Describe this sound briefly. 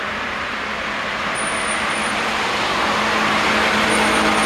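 Road traffic passing on a busy city road: a steady rush of tyres and engines.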